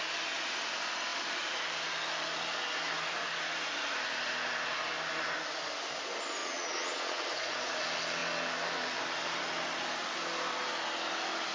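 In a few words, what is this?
belt sander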